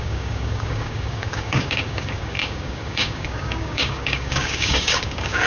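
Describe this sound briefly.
Paper card being handled and folded on a cutting mat: scattered light taps and clicks, a brief rustle.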